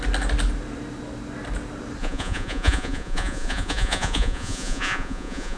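Typing on a computer keyboard: an irregular run of quick key clicks as a file name is entered.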